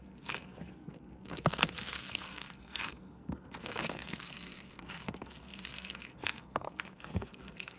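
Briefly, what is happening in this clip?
Fingers pressing and squishing foam-bead slime: crunchy crackling and crinkling as the beads are squeezed, with many sharp clicks. After a brief break, fingers press a clear glitter slime, giving a few loud sharp pops over a low hum.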